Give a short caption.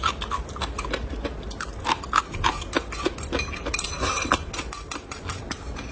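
Chopsticks clicking and scraping against a porcelain bowl as rice porridge is shovelled into the mouth, with chewing between.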